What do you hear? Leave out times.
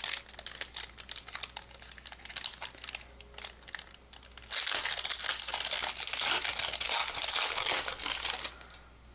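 Foil wrapper of a 1992 Upper Deck baseball card pack crinkling as it is handled, in two spells.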